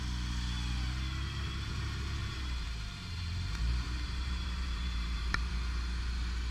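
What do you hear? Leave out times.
UAZ off-road vehicle's engine running as it crawls slowly through forest mud, growing louder as it comes closer.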